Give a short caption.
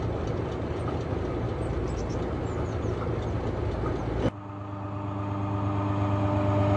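Diesel train running along the line.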